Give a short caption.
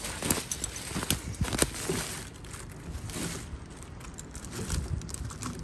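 Chainsaw engine idling steadily.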